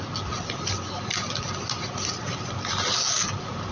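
Plastic gift ribbon rustling faintly as fingers push and slide a strand through a slot in a woven ribbon base, with two light ticks and a short rustle near the end.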